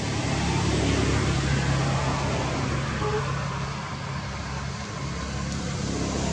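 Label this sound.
engine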